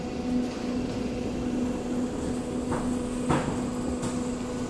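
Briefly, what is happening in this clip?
Steel roofing-sheet roll forming line running: a steady electric motor hum with one constant tone.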